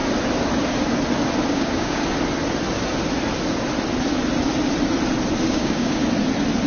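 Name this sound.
wind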